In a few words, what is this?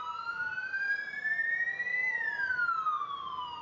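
siren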